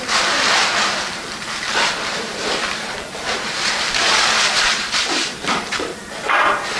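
Gift wrap and packaging rustling as a Christmas present is handled and unwrapped, with a single short, sharp sound about six and a half seconds in, the loudest moment.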